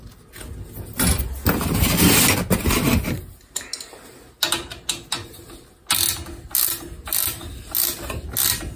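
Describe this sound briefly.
Ratchet wrench clicking in quick runs as the flange bolts of a new boiler circulator pump are tightened.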